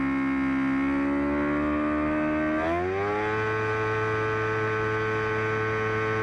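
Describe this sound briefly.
2008 Yamaha R6's inline-four engine, recorded onboard.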